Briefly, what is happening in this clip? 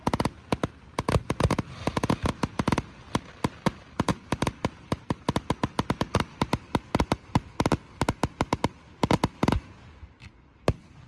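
Fireworks display going off.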